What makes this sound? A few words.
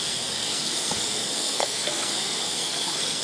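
creek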